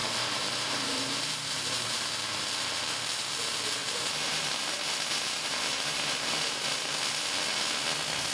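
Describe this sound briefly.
MIG welder arc crackling steadily as a long bead is laid to join a steel rock ring to a steel wheel.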